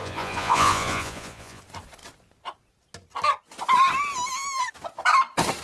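Hen clucking and squawking, with a long wavering squawk about three and a half seconds in.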